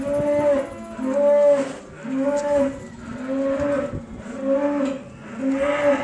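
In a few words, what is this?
cattle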